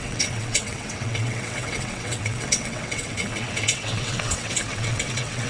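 Liver in a brown sauce simmering in a wok: the sauce bubbles with scattered small pops and crackles, a few a second, over a steady low hum.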